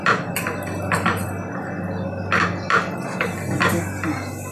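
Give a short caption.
Wooden rolling pin and round wooden rolling board clacking and knocking on a stone counter as paratha dough is dusted with flour and rolled out: irregular taps.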